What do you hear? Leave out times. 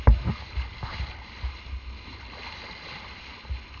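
Water rushing and hissing along a motorboat's bow as it cuts through the sea, a steady wash of spray.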